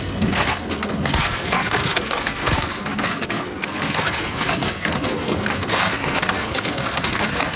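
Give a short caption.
Double-shaft shredder's hooked cutters crunching and snapping hard plastic parts, a dense, irregular run of cracks over the machine's running noise.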